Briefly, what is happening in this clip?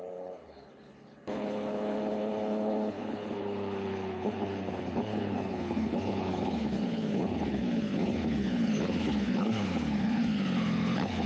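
Triumph Street Triple 765 RS inline three-cylinder engine through an SC Project full titanium exhaust, standing and blipped over and over: each rev rises and drops back to a steady idle.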